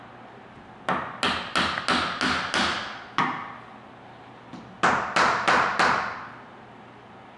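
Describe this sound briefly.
Plastic-and-rubber-faced mallet tapping shims in between a door frame's top rail and the header, which snugs the jamb tight to the rail.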